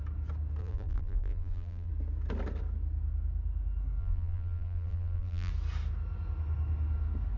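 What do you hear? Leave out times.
Wind buffeting the microphone over the rumble of diesel freight locomotives in the distance.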